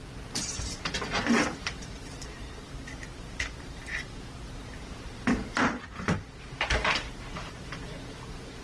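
Scattered clicks and rustles of handling as a Lightning charging cable is plugged into an Apple Magic Keyboard; the loudest is a sharp click a little past halfway.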